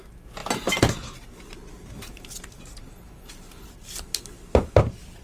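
Trading cards and clear plastic card sleeves being handled: light rustles and ticks of plastic, a click about a second in, and two sharp clicks in quick succession near the end.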